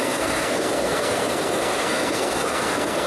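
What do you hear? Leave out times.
Amtrak San Joaquin double-deck passenger cars passing close at speed.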